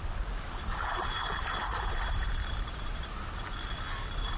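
Spinning reel cranked fast to retrieve a lure after a cast. A brief rush of noise about a second in, then a faint steady whine from the reel, over a low wind rumble on the microphone.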